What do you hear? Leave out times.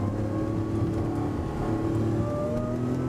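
Supercharged V6 engine of an Acura NSX heard from inside the cabin, its revs climbing and dropping several times as the car accelerates and changes gear through the bends.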